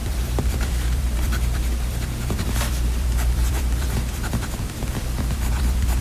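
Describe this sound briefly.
Steel medium nib of a Waterman Hemisphere fountain pen writing on paper: a quiet, irregular run of short scratches and ticks as each stroke and letter is formed, over a steady low hum.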